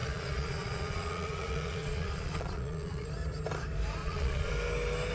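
Scale RC hydraulic excavator in Caterpillar 320 livery working: its hydraulic pump whines over a steady low hum, the whine gliding up and down in pitch as the boom lifts and the arm swings. Two short clicks come in the middle.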